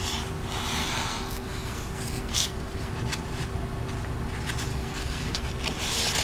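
Pages of a handmade journal being turned and handled by hand: soft paper rustles and rubs, the fullest one near the end. A faint steady hum runs underneath.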